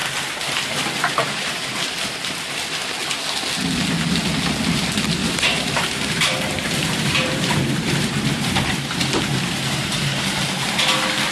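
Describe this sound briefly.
Heavy thunderstorm rain pouring onto pavement and lawn, with small hailstones ticking on the concrete.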